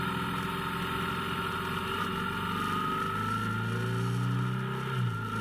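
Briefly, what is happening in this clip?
Motorcycle engine running as the bike is ridden. Its pitch rises and falls with the throttle and steps abruptly several times, as at gear changes.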